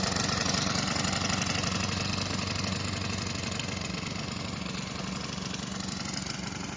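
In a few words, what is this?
lawn mower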